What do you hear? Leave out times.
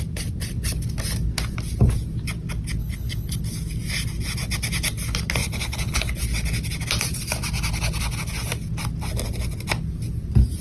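Ink being dabbed and rubbed onto the torn edges of a thin strip of paper: a run of light scratchy taps and rubs, with a few louder taps.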